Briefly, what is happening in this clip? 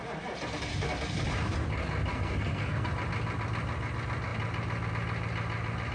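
Chevrolet pickup truck engine starting up.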